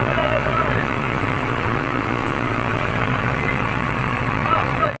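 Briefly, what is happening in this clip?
Diesel engine of a loader idling steadily, a constant low hum.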